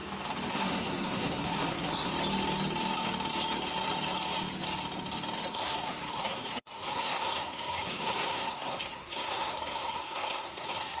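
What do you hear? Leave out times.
Manual chain hoist being hauled, its chain rattling and clicking continuously with metal clinking, as an engine block is lifted, over a faint steady hum.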